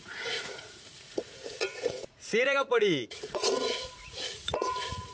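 Quail masala sizzling in a pan as it is stirred with a spatula, with a few sharp clicks and scrapes against the pan. About halfway through, a drawn-out pitched call that rises and then falls sounds over the frying.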